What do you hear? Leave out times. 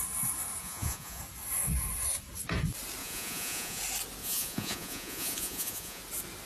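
Wire loop tool carving a clay pot: faint scraping of the blade through the clay, with a few sharp clicks and knocks.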